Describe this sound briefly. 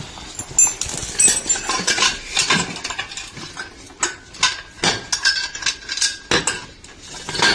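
Metal chain-link fence fittings clinking and rattling against steel pipe as clamps, bolts and mesh are handled, with sharp scattered clicks.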